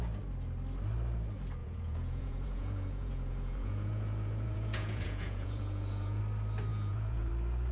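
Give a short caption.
Weidemann compact wheel loader's diesel engine running under load, its pitch rising and falling as the boom works. There are several sharp knocks and clanks.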